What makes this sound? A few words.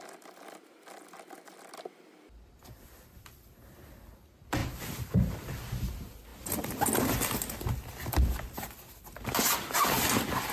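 backpack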